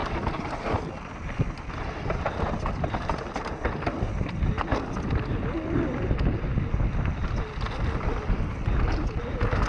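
Wind buffeting the microphone of a camera riding on a mountain bike descending a dirt trail at speed, over the rumble of tyres on dirt and frequent clicks and rattles from the bike.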